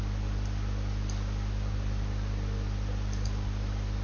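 A few faint computer mouse clicks, one about a second in, a close pair later and one near the end, over a steady low electrical hum.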